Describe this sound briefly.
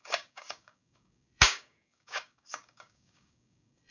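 Plastic toy guns clicking and clacking as they are handled and worked: many sharp, irregular snaps, with bursts of plastic rattling in between.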